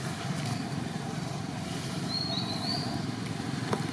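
Steady low rumble of a distant engine. A short, faint high chirp comes a little past halfway, and a small click near the end.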